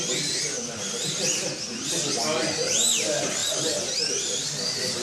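Electric slot cars' small motors whining, the pitch rising and falling again and again as the cars speed up and slow down around the track.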